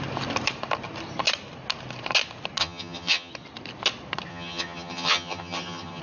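Duct tape being pulled off its roll and pressed around a thin plastic bottle top, making an irregular run of sharp crackles, clicks and short rips.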